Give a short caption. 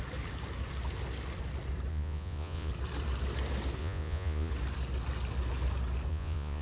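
Wind buffeting the microphone in a steady low rumble, over the wash of sea water lapping against shoreline rocks.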